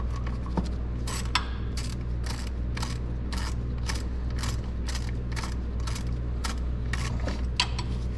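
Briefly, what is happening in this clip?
Hand ratchet with a 10 mm socket backing out the tight throttle-body bolts.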